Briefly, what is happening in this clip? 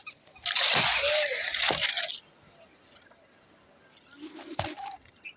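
Guava leaves and branches rustling and knocking as someone shifts about in the tree.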